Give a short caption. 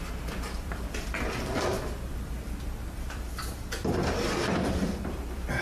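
Scattered knocks, clunks and short scraping slides of a GM 4T45E automatic transmission's aluminium case being turned and handled on a workbench while its oil pan is unbolted and lifted off.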